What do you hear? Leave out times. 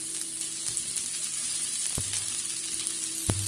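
Sliced red onions sizzling in hot oil in a non-stick wok as they start to fry, stirred with a spatula.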